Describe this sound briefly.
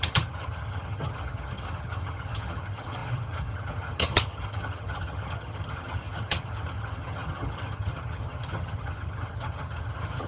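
Light rain falling as a steady soft hiss.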